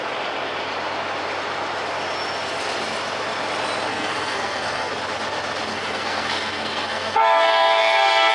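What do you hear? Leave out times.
A CSX diesel freight locomotive approaches.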